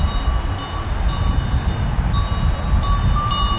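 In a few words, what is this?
sheep bell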